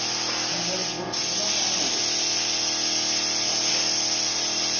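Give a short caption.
Compressed-air paint spray gun hissing as paint is sprayed through a stencil onto a wall, in long spurts as the trigger is pulled and released.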